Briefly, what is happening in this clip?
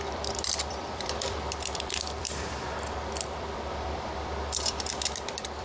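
Small handling noises at a workbench: scattered clicks, taps and crinkles as metal foil tape is handled and pressed onto a wooden jig, over a steady background hum.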